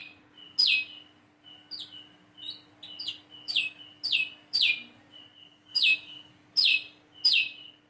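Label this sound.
sunbird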